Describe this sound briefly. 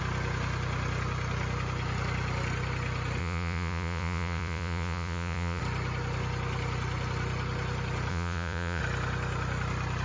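Massey Ferguson 251XE tractor's three-cylinder diesel engine running at a steady speed as the tractor drives along, heard close up from the seat.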